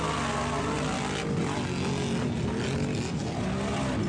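Off-road vehicle engine revving hard in the mud, its pitch rising and falling over and over.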